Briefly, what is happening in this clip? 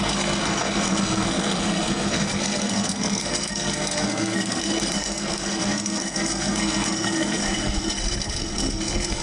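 Silverson EX high shear mixer switched on and running: the electric motor and rotor-stator head start abruptly and run at a steady hum with a high whine. The head is running dry in open air, not in any liquid.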